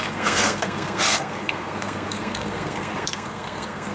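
Eating from a bowl with chopsticks: a few sharp light clicks of the chopsticks against the bowl and several short, noisy eating sounds as food is scooped into the mouth.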